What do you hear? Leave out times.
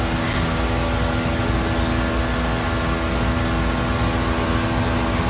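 Steady hum: several held tones over a soft hiss and low rumble, unchanging throughout.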